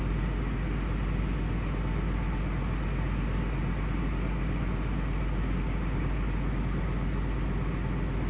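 Steady low drone of a river cruise ship's engines and machinery, heard from the open deck as the ship moves slowly into a lock.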